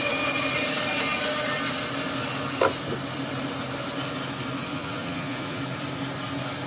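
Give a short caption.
A 20-inch bandsaw with a carbide-tipped Laguna Resaw King blade, running and cutting steadily lengthwise through a dogwood log, over the steady hiss of a shop-vac dust collector.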